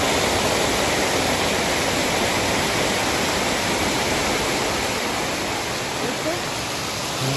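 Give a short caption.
Mountain river rushing over and between large granite boulders in rapids.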